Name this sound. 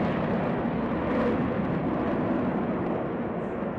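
jet aircraft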